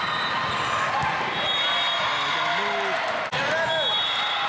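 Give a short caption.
Volleyball being served, struck and bouncing on a hard indoor court, with sharp knocks now and then, over steady chatter and calls from many players and spectators in a large hall. Short shrill tones come and go throughout.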